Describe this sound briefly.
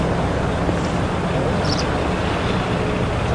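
A steady low engine hum from a running motor.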